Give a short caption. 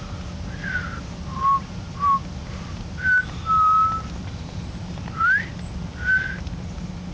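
A person whistling a loose string of about fifteen short notes of varying pitch, some sliding upward, with uneven pauses between them.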